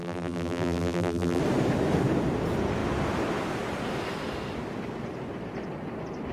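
Ocean surf: a wave rushing in, swelling to a peak about one and a half to two and a half seconds in and then easing off.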